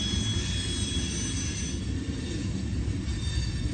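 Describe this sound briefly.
Freight train rolling past: a steady low rumble of wheels on rail.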